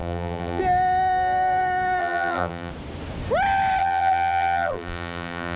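Rushing whitewater of a river rapid, with two long, high-pitched yells held on one note, one about half a second in and one about three and a half seconds in. Each yell falls away in pitch at its end.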